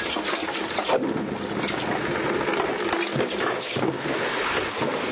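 Still-hot copper ingots and dross quenching in a bucket of water: a steady hissing sizzle with many sharp clinks and knocks as the metal pieces hit the pan, the bucket and each other.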